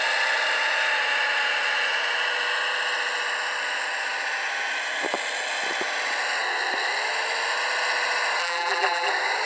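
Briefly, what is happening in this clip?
Whine of a radio-controlled scale Caterpillar 973D track loader's electric motors and hydraulic pump, its pitch rising and falling as the model drives through snow and moves its bucket.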